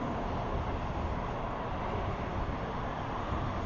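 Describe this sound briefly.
N700-series Tokaido Shinkansen train passing through a station at high speed without stopping: a loud, steady rush of air and wheels on rail.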